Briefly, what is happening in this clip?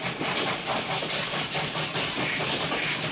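Steam locomotive running, with a steady stream of exhaust chuffs and wheel clatter on the rails.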